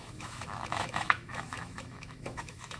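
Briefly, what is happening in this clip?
Pages of a small paperback book being turned and handled.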